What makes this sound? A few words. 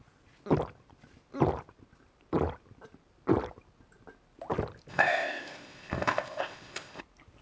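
swallowing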